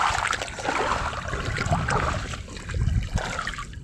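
Shallow seawater sloshing and trickling with small irregular splashes as a person moves through it, over a low steady rumble.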